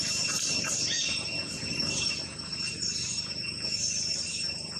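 Insects trilling steadily as an outdoor background chorus, with a couple of brief clicks and a short chirp about a second in.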